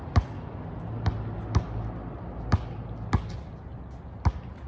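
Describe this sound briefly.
A basketball being dribbled on an asphalt court.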